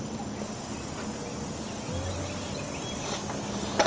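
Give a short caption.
Coturnix quail cooing faintly over a steady outdoor hiss.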